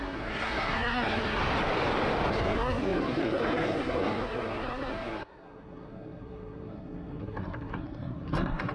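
Ocean surf washing onto a rocky beach with wind on the microphone, a steady rush. About five seconds in it cuts to the quieter, lower noise of a car driving, heard from inside the cabin, with a few knocks near the end.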